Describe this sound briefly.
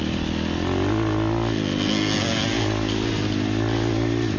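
Apollo RFZ pit bike's single-cylinder four-stroke engine running hard under a moving rider, its pitch rising and falling again and again as the throttle is opened and closed and the gears change. Wind rushes over the helmet microphone throughout.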